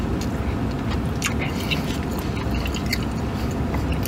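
A man chewing a mouthful of sandwich, with scattered small wet mouth clicks, over a steady low hum.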